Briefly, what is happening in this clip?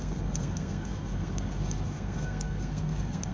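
Knitting needles clicking faintly and irregularly as stitches are worked in fabric-strip yarn.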